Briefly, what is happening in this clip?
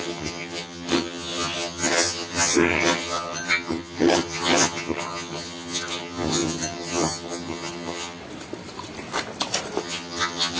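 Close-up eating sounds of chicken and rice eaten by hand: chewing and lip smacks, with fingers squishing rice against a plate, as a run of irregular wet clicks.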